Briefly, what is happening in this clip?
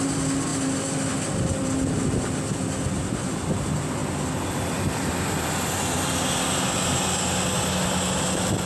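Claas Jaguar 950 forage harvester chopping maize, its engine and chopping gear making a loud steady drone with a high whine over it, mixed with the tractor pulling the trailer alongside. The engine pitch shifts a little now and then.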